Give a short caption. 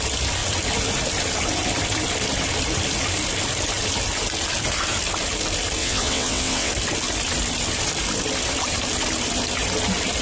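Steady flow of a trickling stream, with a few sharp clinks of a metal spoon and fork against a pan.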